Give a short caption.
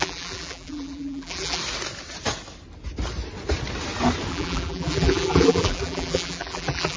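Trash bags and discarded items rustling, crinkling and knocking as they are rummaged through in a dumpster, with many scattered clicks and thuds.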